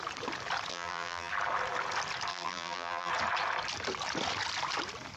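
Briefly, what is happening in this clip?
Sea water sloshing and splashing against a small boat, with scattered short knocks.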